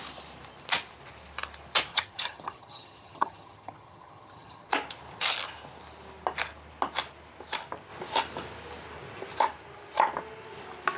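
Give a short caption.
Kitchen knife dicing raw potato and carrot on a wooden cutting board.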